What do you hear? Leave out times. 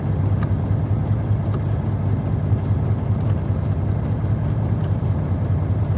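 International semi truck's diesel engine idling steadily with a low, even hum, heard from inside the cab.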